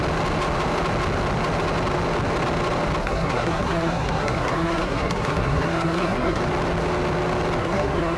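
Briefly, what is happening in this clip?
Car cruising at steady highway speed: a constant engine drone under loud, even road and wind noise, with no change in pace.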